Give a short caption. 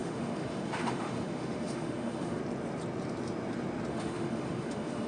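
Wash solution faintly squirted from a plastic squeeze bottle into plastic test wells, over a steady room hum.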